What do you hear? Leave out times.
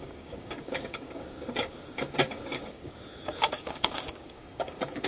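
Irregular metallic clicks and taps of brass gas fittings being handled and screwed onto the valve of a refillable LPG bottle.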